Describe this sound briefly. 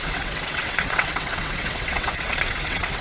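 Small waterfall pouring from two pipe spouts, splashing steadily onto rock and into a shallow pool as a constant hiss of falling water, with faint scattered splash clicks.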